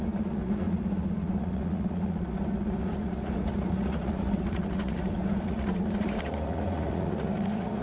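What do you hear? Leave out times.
Air-cooled VW flat-four engine of a Baja Bug running steadily under load on a rough dirt trail, heard from inside the cabin.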